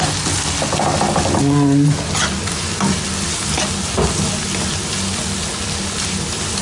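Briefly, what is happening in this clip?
Minced garlic and onion sizzling in hot butter and oil, with a spatula scraping and knocking against the pan as it stirs.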